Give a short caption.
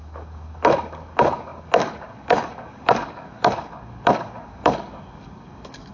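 Hammer blows on framing lumber, driving nails: two single knocks.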